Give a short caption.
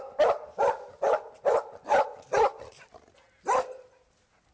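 A dog barking in quick runs.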